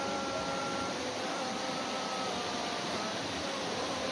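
Muddy floodwater rushing steadily under heavy rain, with a muezzin's voice holding long drawn-out notes of the call to prayer over it.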